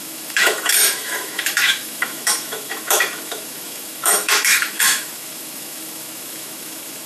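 Metal throat plate of a Singer 401 sewing machine being set into the machine bed: a string of light metallic clicks and short scrapes, loudest about half a second in and again about four and a half seconds in.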